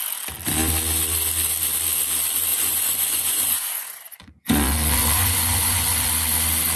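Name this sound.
cordless ratchet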